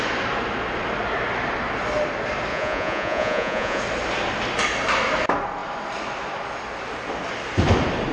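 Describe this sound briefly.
Ice hockey rink din during play.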